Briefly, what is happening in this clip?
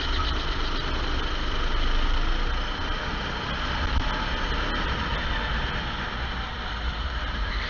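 Sodi SR4 go-karts' four-stroke single-cylinder engines running steadily.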